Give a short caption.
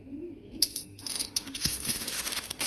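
Metal wax-seal stamp heads clicking together in the hand.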